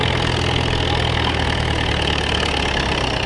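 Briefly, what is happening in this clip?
Farmall tractor's engine working steadily under load as it drags a pulling sled at low speed, a constant low engine note.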